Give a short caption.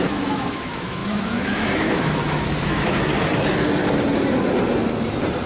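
BOLT roller coaster car running along its steel track, a continuous rumbling rush with a pitch that rises and falls as the car speeds around the circuit.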